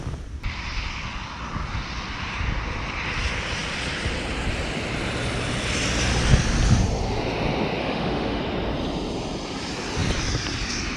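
A steady distant engine drone that builds to a peak a little past halfway and then eases off.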